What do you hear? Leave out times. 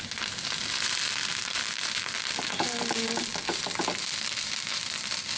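Riced cauliflower frying in hot oil in a skillet: a steady sizzle thick with small, irregular crackles and pops as it is stirred.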